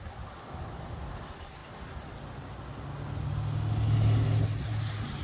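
Gusty wind and rain, with a motor vehicle passing: a low engine hum swells about halfway in, is loudest a little past the middle, and fades near the end.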